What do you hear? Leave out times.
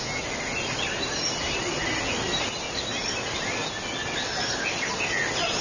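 Several caged white-rumped shamas singing against each other at once: a dense, unbroken run of quick whistled phrases and chirps, over a steady high hiss.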